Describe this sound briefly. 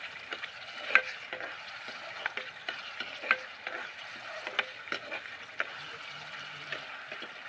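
Thick rajma masala gravy bubbling in a kadai with a steady hiss, while a metal slotted spoon stirs it and now and then scrapes and knocks against the pan. It is being cooked down until the oil separates and rises to the top.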